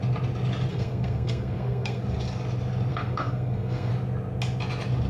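Light scraping and a few sharp clicks of a knife against a steel idli mould tray as steamed idlis are eased out and set on a plate. The loudest click comes about halfway through, over a steady low hum.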